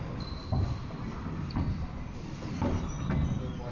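Handball rally in an enclosed four-wall court: four or five sharp slaps of the ball off hand, walls and floor, echoing in the court, with sneakers squeaking on the hardwood floor.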